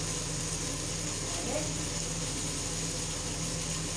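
Kitchen range hood extractor fan running with a steady hum and hiss, over a skillet of octopus, zucchini and cherry tomatoes frying on the gas burner.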